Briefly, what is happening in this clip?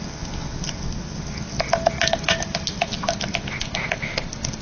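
Silicone spatula stirring thick soy-milk cream cheese in a glass bowl: sticky, wet clicks and squelches with light knocks against the glass, in irregular bursts with short pauses.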